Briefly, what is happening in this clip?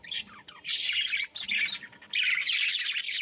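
Several budgerigars chattering and chirping, a fast warbling run of chirps and squawks that swells and fades in bursts.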